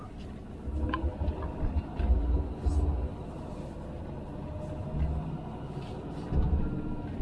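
Camper van engine and road rumble heard from inside the cab as the van pulls away and drives along a street. From about half a second in, uneven heavy low rumbling comes in and the engine note rises a little.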